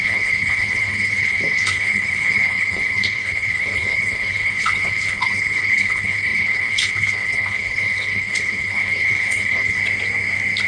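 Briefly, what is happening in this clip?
A loud, steady high-pitched trill over a low hum, with scattered small clicks and smacks.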